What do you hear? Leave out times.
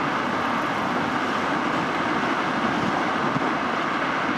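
Steady road and traffic noise from a car driving on city streets: an even hiss of tyres and passing vehicles.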